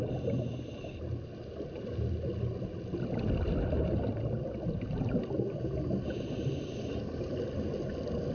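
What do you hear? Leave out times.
Underwater sound of a scuba diver's breathing: a steady low rumble of water moving past the camera housing.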